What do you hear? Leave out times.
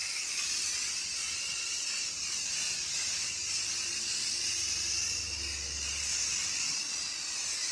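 A car wash's high-pressure spray wand jetting onto a foam-covered car body, a steady hiss.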